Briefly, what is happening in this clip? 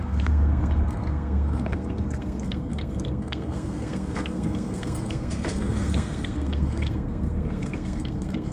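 A cat licking and chewing a treat out of a ceramic bowl: a quick run of small clicks over a faint steady hum.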